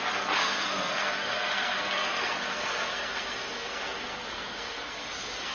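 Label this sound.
machinery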